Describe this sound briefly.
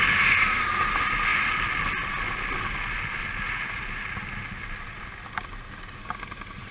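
Suzuki V-Strom 650 motorcycle riding along, heard as wind rush and engine noise on a helmet-mounted camera.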